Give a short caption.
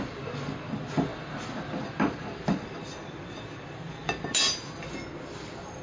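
A metal bar knocking against a metal moulding flask and the sand packed in it, about six irregular knocks.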